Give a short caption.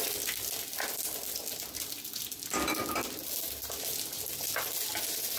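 Fresh fava beans sizzling as they fry in hot pork fat in a glazed clay cazuela, stirred with a wooden spoon that clicks against the beans and pot now and then.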